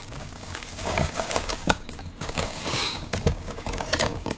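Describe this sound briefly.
Clear plastic wrap crinkling and tearing as it is peeled off a baseball by hand.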